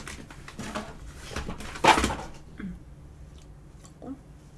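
Paper tissue rustling as it is pulled out and crumpled to wipe the mouth, with one louder rustle about two seconds in.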